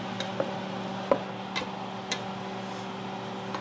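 A spatula stirring pork and onions as they brown in a nonstick pot, knocking and scraping against the pot about six times, the loudest knock a little over a second in, over a steady low hum.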